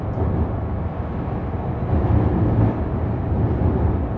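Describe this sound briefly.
Tokyu 2000 series electric train running through a subway tunnel: its VVVF inverter and traction motors whine over the steady rumble of the wheels on the rails, with a few short clicks along the way.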